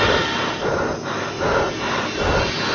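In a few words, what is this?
robot vacuum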